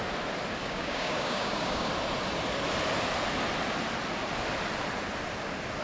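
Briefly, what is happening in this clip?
Ocean surf washing onto a beach.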